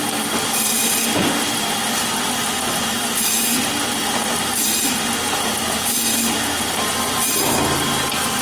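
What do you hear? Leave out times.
Meat band saw running steadily while slicing a log of ground beef into patties.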